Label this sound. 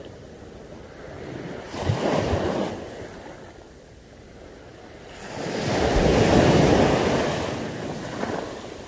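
ocean waves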